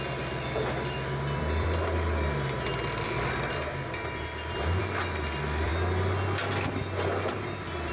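A rock crawler's engine revving in repeated bursts as the buggy climbs over boulders. A few sharp cracks of tires and chassis against rock come about two thirds of the way in.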